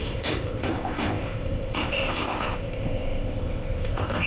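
Steel wire-mesh skimmer clinking and tapping against a steel kadhai and a steel plate as a fried ball is lifted out of the oil and set down: a scatter of sharp metal clinks, the loudest cluster near the end.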